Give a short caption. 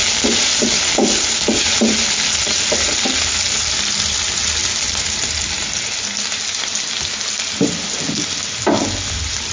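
Potato matchsticks sizzling in hot oil in a nonstick frying pan, with a wooden spatula knocking and scraping against the pan as they are stirred.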